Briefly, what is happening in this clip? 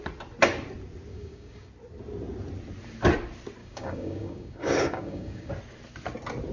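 Kitchen drawers and a lower cabinet door opened and closed by hand: drawers sliding on their runners, with several sharp knocks as they shut.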